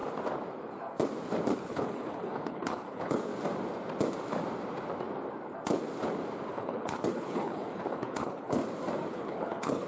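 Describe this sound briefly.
Aerial fireworks shells bursting in a rapid display.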